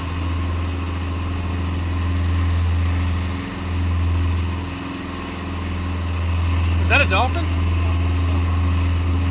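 Boat engine droning steadily while trolling, deep and even, with wake and wind noise that swell and ease every few seconds. About seven seconds in, a short voice-like call bends in pitch.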